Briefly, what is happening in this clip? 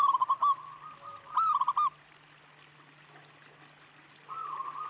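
Local Javanese zebra dove (perkutut) singing.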